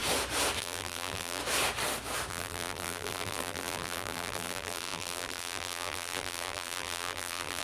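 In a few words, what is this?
sanding board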